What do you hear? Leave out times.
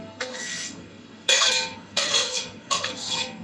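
A metal spatula scrapes cooked fish out of a wok into a glass bowl: about six separate sharp scrapes, each with a metallic ring.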